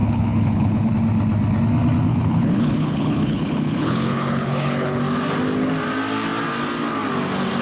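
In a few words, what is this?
car engine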